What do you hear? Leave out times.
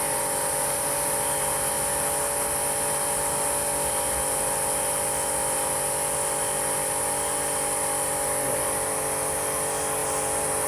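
Vantro 1800 W high-pressure washer's motor and pump running steadily with the gun spraying, as its pressure control knob is turned down to lower the output pressure.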